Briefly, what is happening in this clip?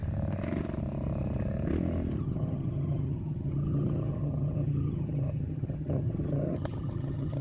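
Trail motorcycle engine running and revving up and down while riding, with some clatter and scraping from the bike over rough ground.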